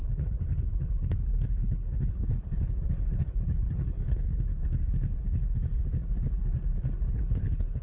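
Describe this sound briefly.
Steady low rumble of a large brick-built model train rolling along plastic brick track, its wheels and motor running continuously and shaking the camera riding on it.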